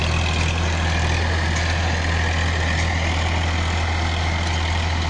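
Massey Ferguson 7250 tractor's three-cylinder diesel engine running steadily under load, with a constant low drone, while it pulls a rotavator working the soil.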